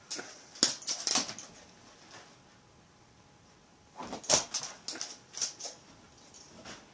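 Dog leaping about on a sofa chasing bubbles: two flurries of short sharp clicks and scuffles, one just under a second in and another about four seconds in, with quiet between.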